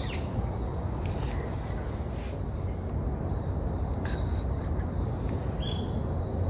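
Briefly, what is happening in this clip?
Woodland ambience.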